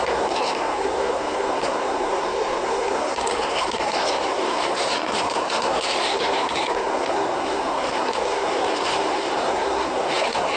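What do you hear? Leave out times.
Sheet of 15 cm double-sided origami paper being folded and pressed into creases by hand: faint crisp crinkling and small clicks of paper, coming in bursts with quieter stretches between.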